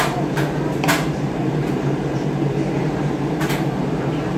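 A few short, light clicks and taps, three in the first second or so and two more near the end, over a steady low hum.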